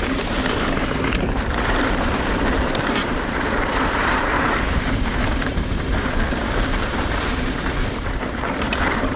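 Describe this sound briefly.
Wind rushing over a GoPro microphone and the rumble and rattle of a Trek Fuel EX 7 full-suspension mountain bike riding fast down a dirt trail, steady throughout.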